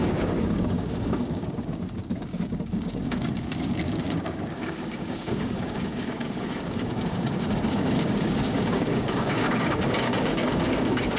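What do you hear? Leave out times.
Automatic car wash heard from inside the car's cabin: foam and water splashing onto the windshield and body over a low rumble.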